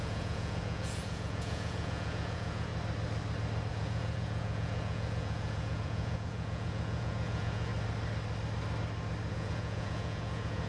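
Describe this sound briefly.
CSX GE AC4400CW diesel freight locomotive running with a loud, steady deep throb.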